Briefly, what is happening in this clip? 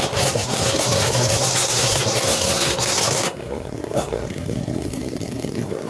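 Lawn mower engine running steadily.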